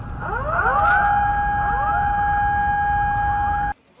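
Tsunami warning sirens sounding: several wails climb in pitch one after another and settle into one loud, steady tone over a faint low rumble. The sound cuts off suddenly just before the end.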